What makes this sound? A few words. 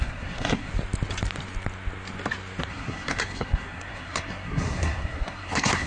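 wooden boat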